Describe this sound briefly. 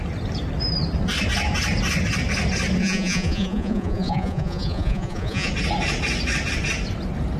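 Oriental magpie chattering.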